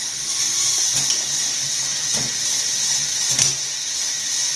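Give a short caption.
Lego Technic mechanical loom running on its electric motor.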